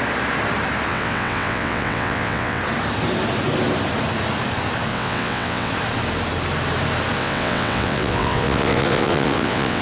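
Steady mechanical rumble of heavy factory machinery, getting a little louder about eight and a half seconds in.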